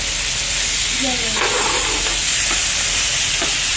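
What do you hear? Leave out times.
Thinly sliced beef and onions sizzling steadily in a hot grill pan, with a few light clicks as chopsticks and tongs turn the meat against the pan.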